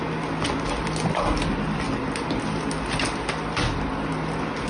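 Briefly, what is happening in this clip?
Sticky jiggly slime being pressed, kneaded and pulled by hand, giving several short squelches and pops spread through, over a steady low hum.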